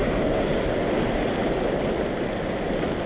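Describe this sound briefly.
Wind rushing over an action camera's microphone and tyre noise from a bicycle being ridden.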